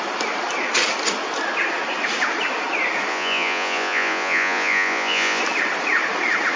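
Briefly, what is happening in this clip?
A bird calling.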